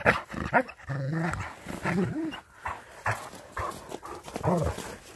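Dogs playing, giving several short calls that rise and fall in pitch.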